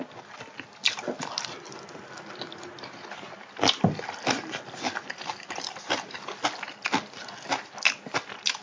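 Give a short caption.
Close-miked eating: chewing and biting of spicy braised cod head.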